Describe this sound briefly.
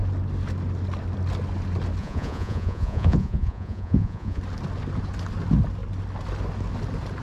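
Wind on the microphone and water lapping as a cast net is hauled in hand over hand.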